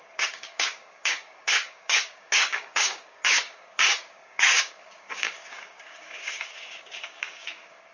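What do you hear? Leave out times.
KAI kitchen knife blade slicing through a printed catalog page: a paper test of the freshly sharpened edge.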